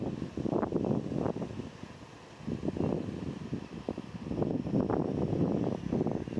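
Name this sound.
horn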